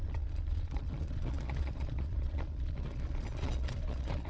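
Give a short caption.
Mountain bike rattling and clattering over a rough, bumpy trail, with many short knocks over a steady low rumble of riding noise on the microphone.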